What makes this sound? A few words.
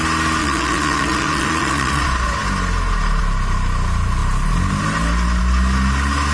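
car engine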